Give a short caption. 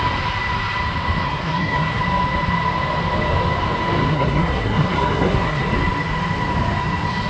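Amusement-park spinner ride running, heard from a rider's seat: a steady mechanical rumble with a constant high whine throughout.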